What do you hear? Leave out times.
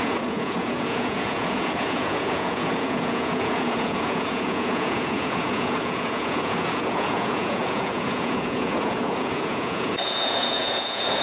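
Steady running noise of a passenger train heard from inside the carriage.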